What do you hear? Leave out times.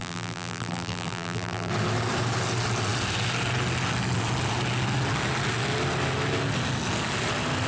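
Engines of stock full-size demolition derby cars running loud and revving up and down again and again, several at once.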